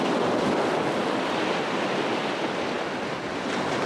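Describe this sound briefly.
Ocean surf breaking and washing up a beach.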